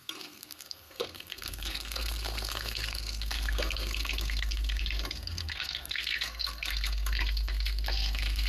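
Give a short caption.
Tempeh sizzling and crackling as it deep-fries in hot oil in a wok, turned with a metal spatula and skimmer.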